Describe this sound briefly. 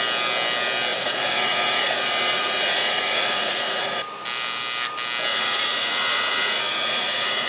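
AC TIG welding arc on a cast aluminum oil pan: a steady, hissing electric buzz.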